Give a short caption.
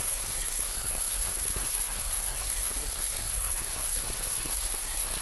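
Steady background hiss of the recording with a low hum underneath and a faint high-pitched whine; no recitation.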